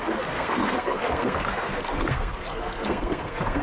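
Sea water washing and sloshing against shoreline rocks, a steady hiss with a few faint clicks.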